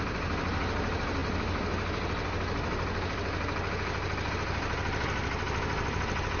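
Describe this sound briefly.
Engine of a concrete mixer with lift attachment running steadily, with a fast, even knocking beat under a low hum.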